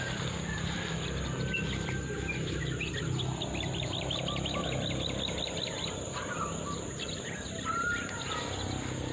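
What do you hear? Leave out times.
Outdoor farm ambience: birds calling and a rooster crowing over a steady background hum and a thin high drone.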